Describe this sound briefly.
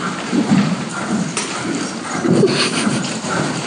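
A horse's hoofbeats, faint and irregular, with scattered dull thuds and a few sharper knocks.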